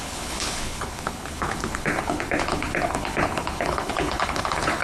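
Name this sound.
clicking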